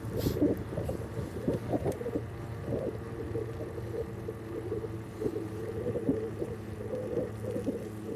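Riding noise picked up by a handlebar-mounted camera on a moving bicycle: a steady low hum with many irregular knocks and rattles as the bike rolls over the road surface.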